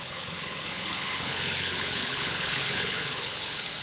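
Engine noise of a passing vehicle, swelling to a peak about halfway through and then easing off.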